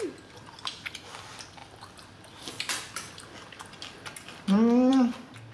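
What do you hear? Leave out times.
Light clicks of chopsticks and tableware.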